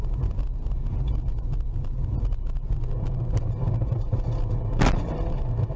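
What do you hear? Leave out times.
Steady low rumble of a car driving, engine and road noise heard from inside the cabin through a dashcam.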